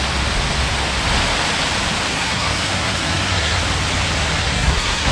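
Steady rushing of a small rock waterfall pouring into a pond, with a low, uneven rumble underneath.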